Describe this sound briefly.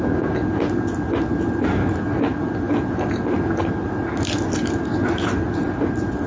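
Close-miked eating sounds.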